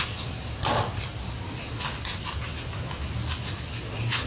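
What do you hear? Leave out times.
Hands rolling wheat-flour dough into balls and setting them in a non-stick pan: faint rubbing with scattered light taps.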